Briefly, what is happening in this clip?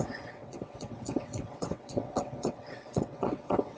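Kitchen knife slicing fresh ginger thin for julienne on a cutting board.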